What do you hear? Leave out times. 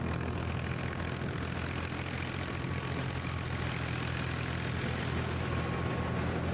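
Al-Ghazi diesel tractor running steadily under load, driving a wheat thresher as straw is fed in, with a thin steady whine above the engine noise.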